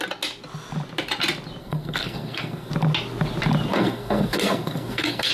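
Irregular plastic clicks and knocks as the battery cover is fitted onto a battery-powered toy blender's plastic base and the base is handled on a tabletop.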